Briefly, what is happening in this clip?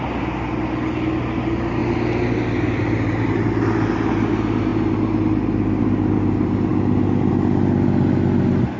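Heavy diesel trucks running and passing on a highway, with a steady engine drone and road noise.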